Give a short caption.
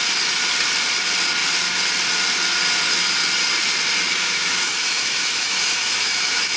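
Workshop machinery running with a steady drone.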